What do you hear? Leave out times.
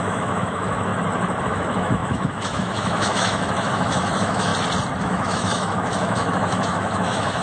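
A steady machine-like drone with a low hum.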